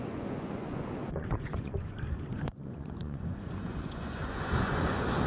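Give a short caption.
Breaking ocean surf with wind on the microphone.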